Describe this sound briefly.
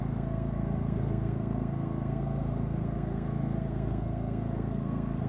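Cub Cadet XT1 riding lawn tractor's EX1900 engine running steadily as the tractor drives along, an even drone.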